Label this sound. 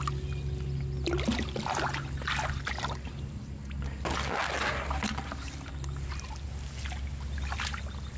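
water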